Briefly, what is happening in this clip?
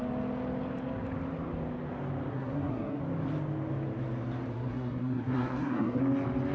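Sports cars accelerating hard out of a corner one after another, among them a Lamborghini Aventador. Several engine notes overlap, each climbing in pitch and dropping back at an upshift, in three waves as groups of cars pass.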